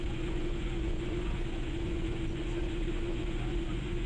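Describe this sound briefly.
Boeing 787-8 Dreamliner's jet engines and cabin noise, heard from inside the cabin while the airliner taxis: a loud, steady drone with a constant hum over a low rumble.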